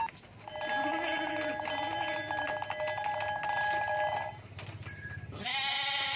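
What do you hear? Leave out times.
A sheep bleating.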